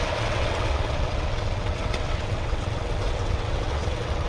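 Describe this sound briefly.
David Brown 770 Selectamatic's 2.4-litre three-cylinder diesel engine running steadily under load, pulling a two-furrow mounted plough through the soil.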